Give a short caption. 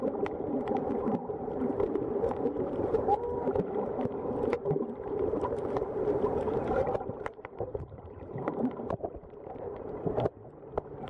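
Underwater sound picked up by a waterproof camera's microphone while snorkeling over a reef: a muffled, steady hum with watery gurgles and short wavering tones.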